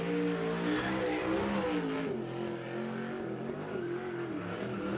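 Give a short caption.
Race car engine revving hard, its pitch rising and falling again and again, with tyres squealing as the car is driven aggressively.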